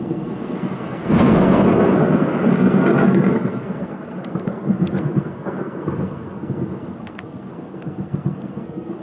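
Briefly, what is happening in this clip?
Thunder rolling during a thunderstorm: long, low rumbles that swell and fade.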